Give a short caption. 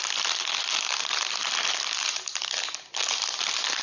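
Plastic candy-bar wrappers crinkling as they are handled and squeezed, in a series of crackly bursts separated by short pauses.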